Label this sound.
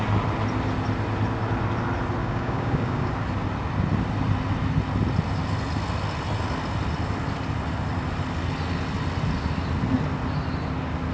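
tractor mower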